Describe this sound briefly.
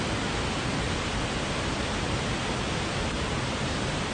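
A waterfall and boulder-strewn mountain stream rushing, with white water cascading over rocks into a pool: a loud, steady roar of water.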